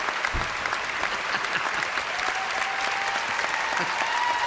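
Concert audience applauding steadily, a dense patter of clapping hands.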